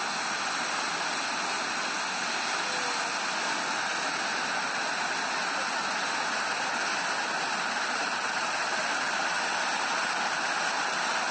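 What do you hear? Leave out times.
Eurocopter EC145 helicopter's twin turbine engines running on the ground with the main rotor turning slowly.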